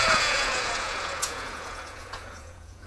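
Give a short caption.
A metal lathe switched off and coasting to a stop.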